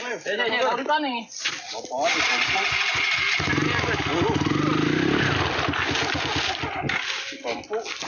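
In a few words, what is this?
motorcycle engine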